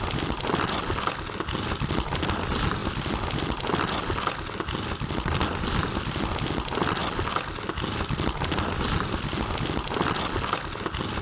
Sound effects > Natural elements and explosions
rock fall avalanche movement sound 01082026
sounds of rock, brick, stone or debris avalanche falling sounds. inspired by fate stay night heavens feel lost butterfly berserker vs saber alter and lion king 1/2 movie when timon destroyed the tunnels to make a sky light.